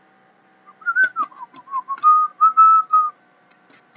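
A person whistling a short tune of several wavering notes for about two seconds, starting about a second in, with a few faint clicks.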